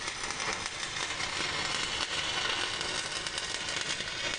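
Stick (shielded metal arc) welding with a 6010 rod, tacking small steel tabs on: the arc gives a steady, loud crackle and sizzle, thick with sharp pops.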